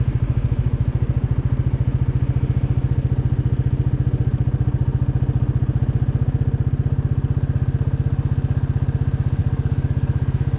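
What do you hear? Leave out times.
Royal Enfield Meteor 350's single-cylinder engine idling steadily at a standstill.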